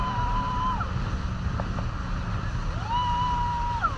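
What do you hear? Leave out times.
Heavy wind buffeting on the microphone and rushing spray as a banana boat is towed at speed across the sea.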